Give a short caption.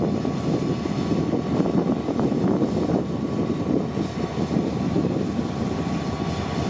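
Union Pacific diesel-electric locomotives running at the head of a coal train, with a steady engine drone as the lead unit creeps slowly past.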